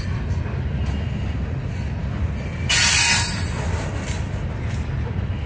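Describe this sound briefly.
Freight cars of a long mixed train rolling past with a steady low rumble of wheels on rail. High-pitched wheel squeals come and go.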